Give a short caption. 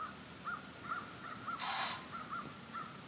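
A deer snorting (blowing) in alarm.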